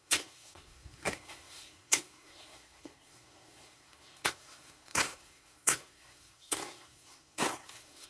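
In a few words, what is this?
hoe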